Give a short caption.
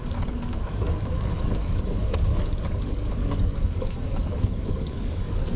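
Maruti Suzuki Gypsy engine running steadily as the jeep drives over rough off-road ground, with light rattles and knocks from the body.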